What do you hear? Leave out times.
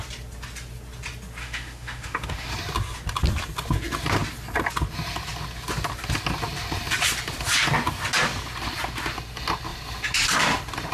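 Hand-cranked pasta roller and sheets of dough being handled: scattered clicks and knocks with soft rustling.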